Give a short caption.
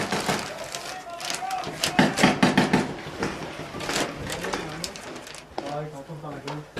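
Paintball players' voices, muffled and partly shouted, with sharp pops of paintball markers firing, some in fast strings.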